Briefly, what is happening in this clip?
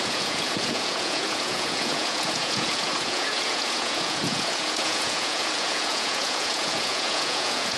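Steady rain falling in a thunderstorm: an even hiss with scattered small ticks of drops.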